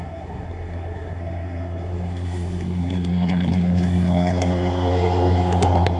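Low, steady engine drone growing gradually louder, with a few faint clicks over it.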